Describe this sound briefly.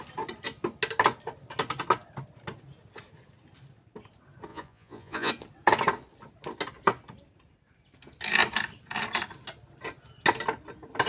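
Thin steel reinforcing rod being bent by hand into column stirrups on a bar-bending jig: irregular metallic clicks and clanks as the rod is levered round the pins.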